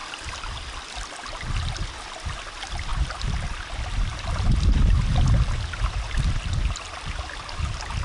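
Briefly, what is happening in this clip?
Shallow stream running steadily over rock, with hands splashing and swishing produce in a wooden bowl standing in the water.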